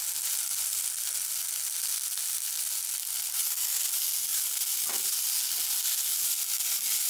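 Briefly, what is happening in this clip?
Chicken, peppers and onion sizzling in hot oil in a wok while a silicone spatula stirs and tosses them, with occasional sharp knocks of the spatula against the pan.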